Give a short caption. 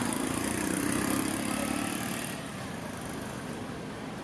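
Road traffic running steadily.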